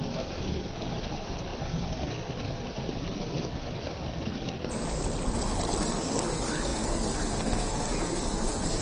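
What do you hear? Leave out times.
Shallow mountain stream running over pebbles and stones: a steady trickle and rush of water.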